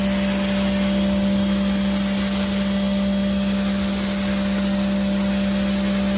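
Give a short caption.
Electric pressure washer running while it sprays a water rinse over a car's hood: a steady motor-and-pump hum over the hiss of the spray.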